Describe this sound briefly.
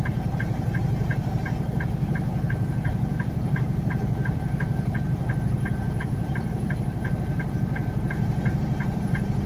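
Semi truck's diesel engine droning steadily inside the cab while pulling a loaded trailer up a mountain grade at about 35 mph.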